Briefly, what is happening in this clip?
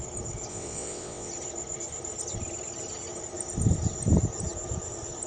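Insects chirring in a steady high-pitched drone.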